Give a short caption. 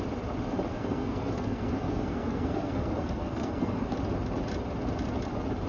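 Yamaha golf cart running steadily while it drives along a gravel road, with frequent small clicks and crackles from the tyres on the gravel.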